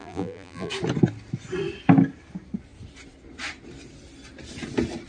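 Handling sounds from unpacking an oil-filled radiator heater: irregular rubbing and scraping of packaging, with scattered light knocks and one sharper knock about two seconds in.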